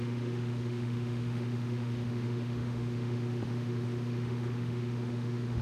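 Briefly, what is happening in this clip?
Steady electric hum of HO-scale model diesel locomotives running on the layout.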